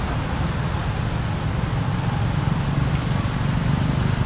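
Forest insects singing one steady, high-pitched tone without a break, over a low rumble.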